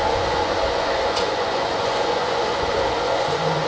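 Steady room hum with several faint steady tones, and a single soft click about one and a half seconds in.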